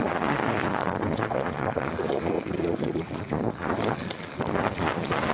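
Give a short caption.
Wind buffeting an action camera's microphone on a mountain bike ridden fast down a dusty dirt trail, mixed with the constant rumble and rattle of the tyres and bike over the rough, gravelly surface.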